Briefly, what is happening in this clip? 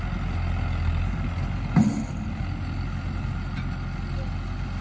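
Hindustan tractor's diesel engine running steadily as it pulls and drives a small round baler through straw.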